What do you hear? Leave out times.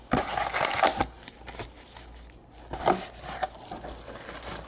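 Wrapped trading-card packs rustling and crinkling in the hands as they are pulled from a box and stacked, with scattered sharp taps as packs are set down on the table.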